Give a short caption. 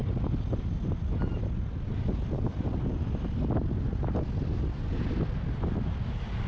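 Wind rushing over a GoPro's microphone while riding a fixed-gear bicycle, a steady low rumble.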